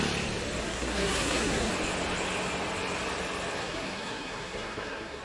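A motor vehicle's engine running with a steady low hum, slowly fading away over a few seconds.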